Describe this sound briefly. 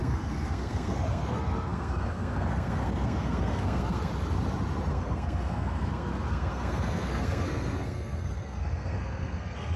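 Sea waves washing onto a sandy beach.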